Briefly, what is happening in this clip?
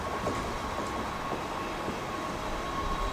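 Electric passenger train running along the tracks.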